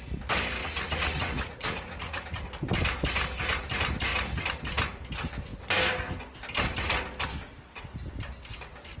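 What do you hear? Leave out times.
Irregular metallic knocks and clanks from a rod gripped in locking pliers being worked, twisted and levered in a hole drilled through a steel safe door, a forced attempt to defeat the safe's locking bolt.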